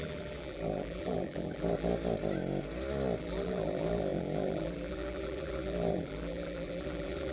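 Small pull-start petrol engine fitted to a BMX frame, running and being revved up and down with the throttle in repeated swells. The sound cuts off suddenly near the end.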